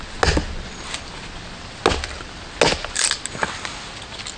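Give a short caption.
Hatchet chopping and splitting short rounds of deadwood held on a log.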